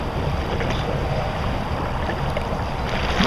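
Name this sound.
wind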